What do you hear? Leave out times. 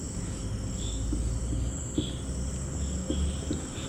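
Crickets chirping steadily in the background over a low rumble, with faint strokes of a marker on a whiteboard as a line is drawn.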